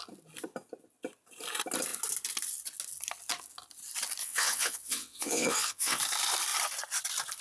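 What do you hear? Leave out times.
A Littlest Pet Shop toy blister pack being opened by hand.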